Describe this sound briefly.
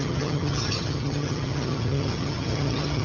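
Songthaew pickup-truck shared taxi on the move, heard from its open rear passenger bed: a steady low engine hum under road and wind noise.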